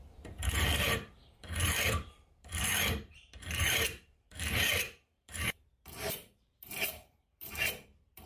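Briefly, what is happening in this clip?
A hand file worked back and forth on a steel knife blade, one stroke after another.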